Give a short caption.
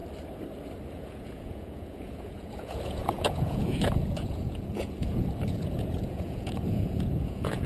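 Wind on the microphone and waves washing against jetty rocks.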